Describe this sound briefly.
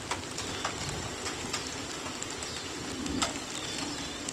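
Light rain pattering and dripping steadily.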